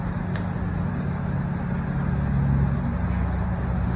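Steady low background hum, with a faint tick about half a second in as the pages of a sticker book are turned.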